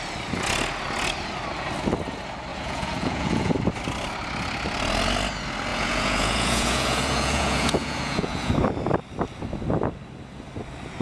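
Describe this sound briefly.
Caterpillar 936F wheel loader's diesel engine running and revving up and down as the machine drives and works its bucket.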